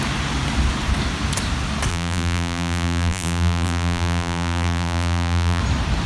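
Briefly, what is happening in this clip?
Outdoor background noise picked up by a phone while walking: a steady low rumble with a light hiss, broken by a few sharp clicks.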